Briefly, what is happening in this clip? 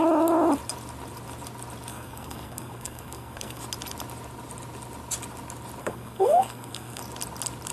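Seven-week-old gray kitten making short growly 'talking' calls while eating from a tin of cat food.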